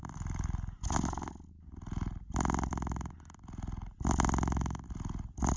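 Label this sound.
cat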